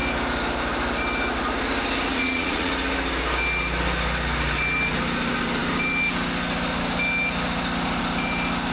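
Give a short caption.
Portable generator engine running steadily, with a handheld CT-580 carbon monoxide meter sounding its alarm.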